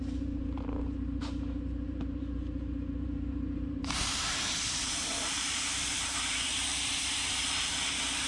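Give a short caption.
Plasma cutter cutting a steel exhaust tip.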